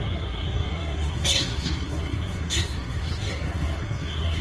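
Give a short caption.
Birds chirping on and off over a steady low background rumble.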